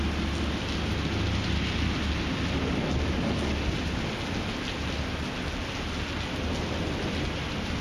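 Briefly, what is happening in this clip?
Heavy thunderstorm rain pouring steadily onto pavement and parked cars.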